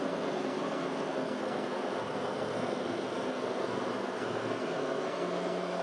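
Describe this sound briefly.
Radio-controlled wheel loader running: a steady engine-like drone mixed with motor whine, its pitch shifting now and then with short rising and falling glides.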